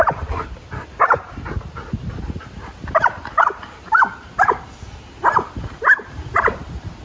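Labrador retriever barking excitedly in short, sharp barks, about nine in all, some in quick pairs, while waiting for a ball to be thrown.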